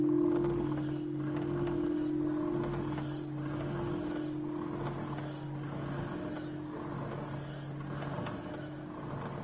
Rue du Doyen, Fruges, France - clocher de l'église de Fruges
Fruges (Pas-de-Calais)
Cloche de l'église - volée
France métropolitaine, France, 11 March